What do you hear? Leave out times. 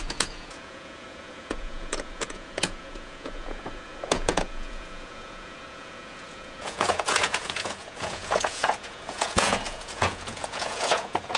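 Kitchen handling sounds: an aluminium pot and a plastic water bottle knocked and set down on a table in a series of separate clinks and taps, with a little water splashing.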